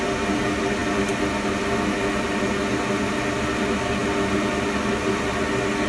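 Steady hum and whir of running bench equipment, with several steady tones held throughout and no change in level.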